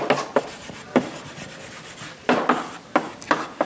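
Chalk writing on a blackboard: a string of short taps and scratches, one per stroke of the letters, with small gaps between them.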